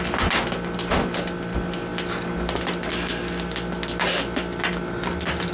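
Copper-coil pop-pop steamboats in sardine-can hulls putt-putting: quick, irregular clicks, several a second, with a faint steady hum underneath.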